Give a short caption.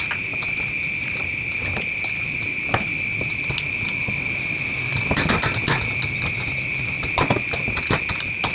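A metal spoon clicking, tapping and scraping against a stainless steel bowl as it stirs thick, sticky sago starch gel.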